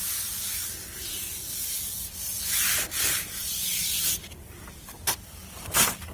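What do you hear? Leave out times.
A hand rubbing a sheet of paper pressed onto a paint-covered homemade gelli plate to pull a ghost print.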